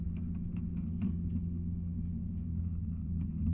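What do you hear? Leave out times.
A car driving, heard from inside the cabin: a steady low engine and road rumble with a constant engine hum.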